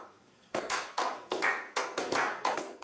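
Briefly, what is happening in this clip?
A slow clap by a small group of people.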